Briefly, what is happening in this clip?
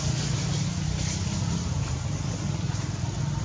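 A steady low engine hum running throughout, under a constant hiss.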